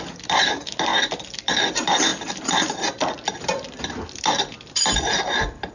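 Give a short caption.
Metal spoon stirring macaroni and cheese in a small stainless steel saucepan, scraping and clinking against the pot's sides and bottom in quick irregular strokes.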